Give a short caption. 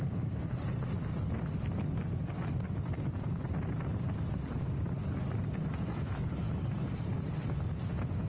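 Steady low wind rumble buffeting the microphone of a camera carried on a moving motorcycle, with road and traffic noise beneath it.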